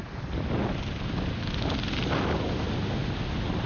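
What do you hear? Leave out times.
Wind rushing over a helmet-mounted camera's microphone during a parachute descent under canopy, loud and buffeting.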